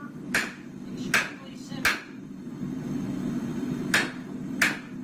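Blacksmith's hand hammer striking a hot steel bar on an anvil: sharp blows about two-thirds of a second apart, pausing for about two seconds midway, over a steady low hum.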